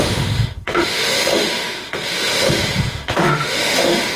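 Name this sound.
starter motor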